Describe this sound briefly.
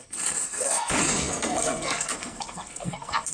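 Homemade match-head firecracker going off: its lit fuse fizzes with a rising hiss.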